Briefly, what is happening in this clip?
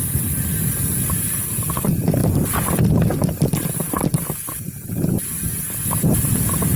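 Chromag Rootdown hardtail mountain bike riding down dirt singletrack: steady tyre noise on the trail, with frequent irregular knocks and rattles from the bike over bumps, and wind on the microphone.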